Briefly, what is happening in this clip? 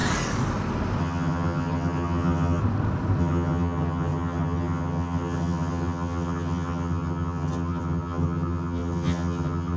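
Driving noise heard from inside a car's cabin: a steady low engine and tyre rumble.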